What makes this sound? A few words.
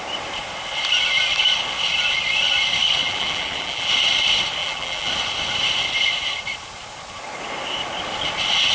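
wind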